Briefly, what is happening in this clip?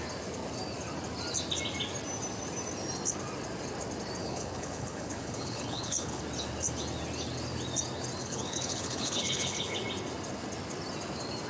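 Wild birds chirping and calling now and then.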